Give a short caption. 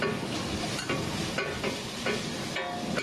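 Beef cubes and onion sizzling on a flat-top griddle, with a metal spatula scraping and clacking against the plate as it turns and pushes them.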